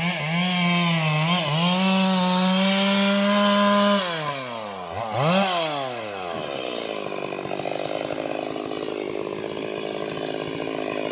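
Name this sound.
chainsaw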